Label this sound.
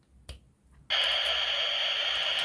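hiss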